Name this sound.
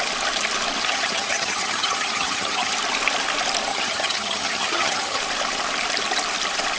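water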